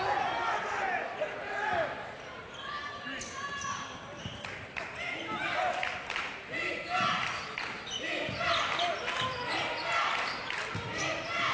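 A basketball being dribbled on a hardwood gym floor, a run of short sharp bounces in the second half, under voices echoing in a large gym.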